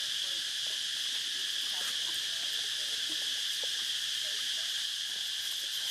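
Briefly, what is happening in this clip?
Steady, high-pitched drone of an insect chorus, unbroken for the whole stretch.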